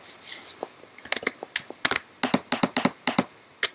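Clicks of a computer keyboard and mouse in a small room: a few scattered clicks, then a quick run of about a dozen in the second half.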